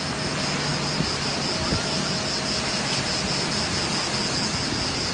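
Insects chirping in an even, rapid pulse, about four pulses a second, over a steady hiss.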